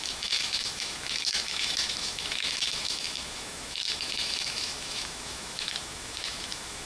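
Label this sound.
clicks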